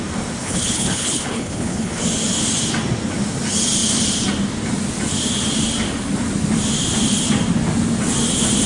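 Steam locomotive working slowly, a regular beat of hissing exhaust chuffs a little more than once a second over a low steady rumble of the train.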